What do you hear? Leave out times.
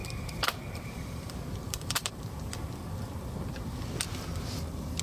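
Split firewood burning in a small metal basket brazier, crackling with scattered sharp pops over a steady low rumble.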